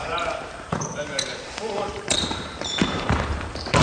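Volleyball rally on a hardwood gym court: a few faint hand contacts on the ball, then one sharp, loud hit near the end as the ball is spiked at the block at the net.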